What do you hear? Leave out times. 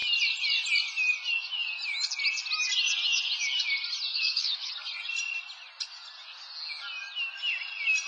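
A dense chorus of birds chirping and trilling, many short high calls overlapping without a break.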